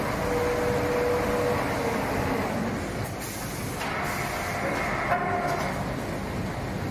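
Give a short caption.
Log-handling machinery on a veneer peeling line running: a steady rattling mechanical noise from logs travelling on chain conveyors and through a roller log debarker, with a faint whine on top.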